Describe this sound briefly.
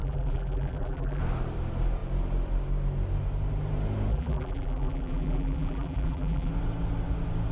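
Motorcycle engine running steadily under way.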